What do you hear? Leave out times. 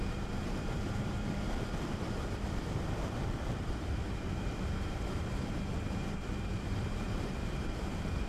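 BMW S1000RR sport bike's inline-four engine running steadily at cruising speed, under a dense, constant rush of noise, its higher tones creeping up slightly in pitch.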